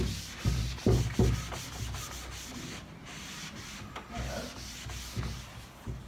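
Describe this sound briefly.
A hand-held pad rubbed briskly over a waxed pine tabletop, buffing the wax.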